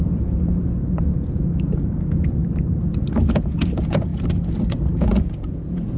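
A steady low hum, engine-like, with scattered sharp clicks and knocks, thickest around the middle.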